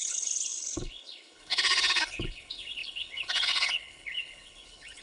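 A goat bleating twice, each call about half a second long with a wavering quaver, with thin high chirps in between.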